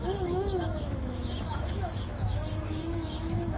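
A young child's wordless vocalizing, wavering up and down in pitch in stretches of about a second, over a background of quick, repeated high chirps.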